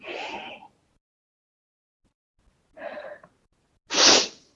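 A woman breathing audibly while rolling her shoulders: faint breaths in the first second and about three seconds in, then a louder breath about four seconds in.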